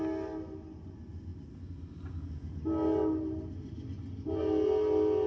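Norfolk Southern freight locomotive's multi-chime air horn sounding three blasts: one about a second long at the start, a short one about two and a half seconds in, and a longer one near the end. Under the blasts, the locomotive's diesel engine rumbles steadily as it passes.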